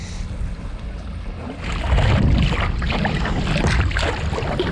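Wind rumbling on the microphone while a kayak is paddled on open water, with irregular splashes and drips from the paddle. The wind and splashing get louder about two seconds in, and there is one sharp knock or splash just before four seconds.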